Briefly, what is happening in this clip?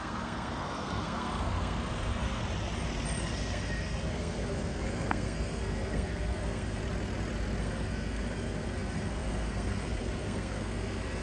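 A truck's engine idling, a steady low rumble.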